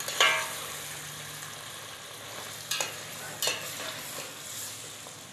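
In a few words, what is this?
cooking pot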